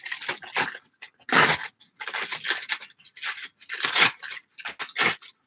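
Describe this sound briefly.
Paper being torn along a ruler and handled: a string of short ripping and rustling sounds.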